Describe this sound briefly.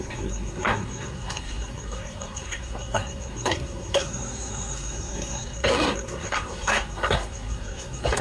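Light, irregular knocks and clicks from cooking at a stew pot on a wood fire.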